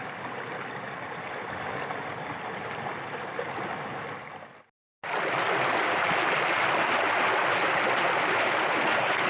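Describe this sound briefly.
Shallow stream running over rocks, a steady rush of water.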